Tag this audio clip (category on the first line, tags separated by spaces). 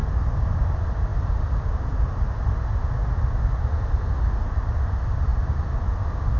Soundscapes > Nature
raspberry-pi phenological-recording nature alice-holt-forest meadow soundscape field-recording natural-soundscape